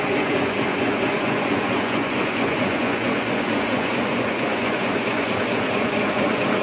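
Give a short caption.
Automatic napkin paper folding machine running steadily: a fast, even mechanical clatter over a constant hum.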